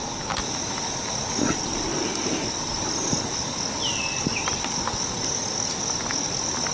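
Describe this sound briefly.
Steady, high-pitched chorus of rainforest insects.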